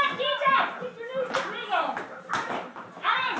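People's voices, without clear words, over several sharp thumps or slaps, most of them in the second half: people jumping and landing on a hard floor during a high-intensity workout.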